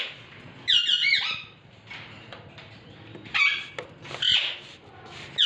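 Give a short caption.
Alexandrine parakeets giving loud, short calls, some singly and two in quick runs of several notes.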